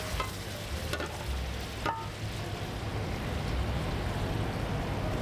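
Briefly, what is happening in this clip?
Teriyaki sauce poured into a hot skillet of seared chicken thighs, sizzling and boiling hard with a steady bubbling hiss.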